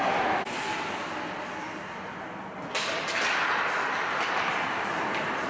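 Ice hockey play on a rink: a sharp crack of stick on puck or ice about two and a half seconds in as play restarts from a faceoff, then skate blades scraping the ice with a few light stick clicks.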